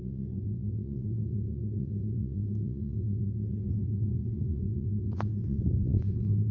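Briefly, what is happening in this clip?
Fendt 409 Vario tractor running steadily while mowing with a Pöttinger disc mower.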